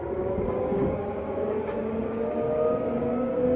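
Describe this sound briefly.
Seibu 2000 series electric train accelerating away from a station, heard from inside the car.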